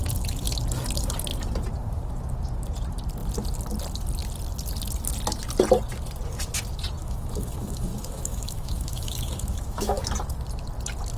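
Water pouring and dripping from a plastic watering can onto potted succulents, with small splashes and patters.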